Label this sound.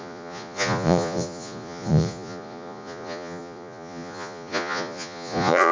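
dog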